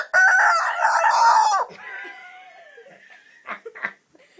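Rooster crowing loudly for about two seconds, the call wobbling and breaking up as the bird is shaken while it crows, then trailing off into a fainter drawn-out end.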